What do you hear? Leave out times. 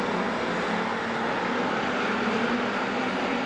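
A pack of dirt-track street stock race cars running together, several engines revving and easing off in turn as the cars lap, the pitch rising and falling continuously.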